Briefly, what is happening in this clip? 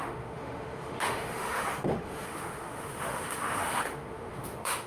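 A hockey stick blade and a ball knocking and scraping on a laminate floor in stickhandling, a handful of separate sharp knocks with scrapes between them.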